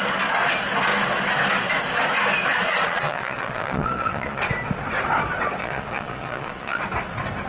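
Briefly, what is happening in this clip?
Homemade rotisserie gear train of cut metal gears turning, driven by a cordless drill: an irregular clicking and clattering of teeth meshing.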